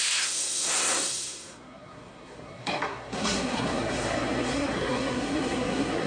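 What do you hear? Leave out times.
Plasma cutter hissing steadily as it cuts through a Miata's sheet-metal floor.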